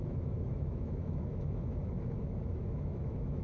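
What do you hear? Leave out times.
Steady low rumble of an airliner's cabin in flight: jet engine and airflow noise, unchanging throughout.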